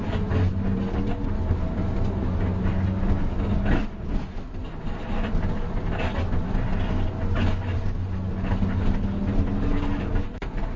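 Hino RK8 260 coach's diesel engine running steadily under way, heard from inside the cabin with road noise and rattle. The engine note dips briefly about halfway, and the sound breaks off sharply near the end.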